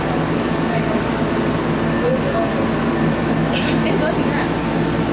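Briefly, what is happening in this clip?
A steady machine hum with several held tones, with indistinct voices in the background.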